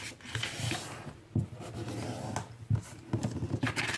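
A sheet of patterned paper being folded in half and creased by hand against a tabletop, then opened: soft rustling and scraping, with scattered small clicks and one sharper click about one and a half seconds in.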